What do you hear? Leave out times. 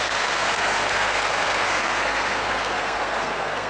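Audience applauding.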